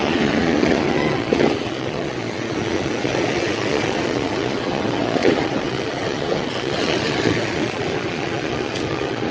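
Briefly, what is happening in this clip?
Steady road and engine noise of a vehicle driving through town traffic, with a few short sharp pops or knocks scattered through it.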